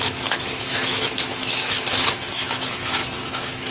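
A rolled diamond-painting canvas rustling and crinkling as it is handled and unwrapped: a string of light, scratchy rustles.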